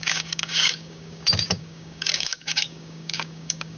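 An AR-15 rifle being taken apart by gloved hands: a string of sharp metal clicks and clacks as the upper and lower are separated and the bolt carrier group is pulled out and laid down, with short rustles of the gloves in between.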